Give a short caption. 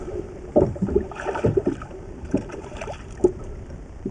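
Water slapping against the hull of a small boat on the open sea, with irregular knocks and thumps from the boat throughout.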